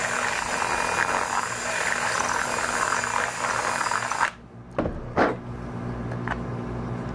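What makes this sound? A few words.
drill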